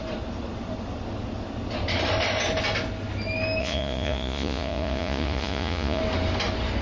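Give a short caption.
Passenger train running behind a CFR 060-DA (LDE2100) diesel-electric locomotive with its Sulzer 12LDA28 engine, heard from the coupling end of the first coach: a steady low rumble of engine and wheels.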